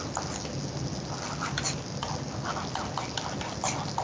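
Light, irregular taps and clicks of a stylus on a pen tablet as handwriting is written, a few per second.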